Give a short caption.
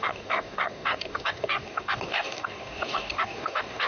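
Caged decoy red-legged partridge calling.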